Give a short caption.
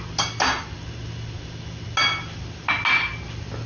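Batter being beaten by hand with a whisk in a glass bowl.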